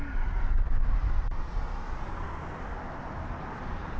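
Wind buffeting the microphone: a gusty low rumble that rises and falls, over a steady outdoor hiss.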